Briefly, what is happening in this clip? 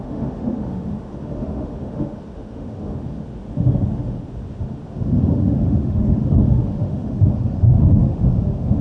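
Thunder rolling and rumbling through a thunderstorm.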